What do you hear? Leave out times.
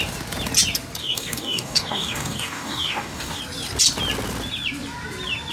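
Budgerigars chattering in rapid short chirps and fluttering their wings as they flap about inside a wire cage, with several sharp clicks and rattles from the cage's wire door being handled.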